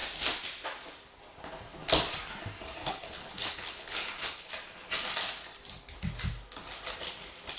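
Cardboard trading-card hobby box being opened by hand: the lid flap and foil-wrapped packs inside give scattered clicks, taps, scrapes and rustles.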